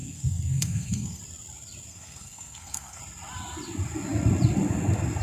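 Gusts of wind buffeting the microphone as a low, uneven rumble, strongest at the start and again near the end, with a few faint bird chirps and a steady thin high whine over it.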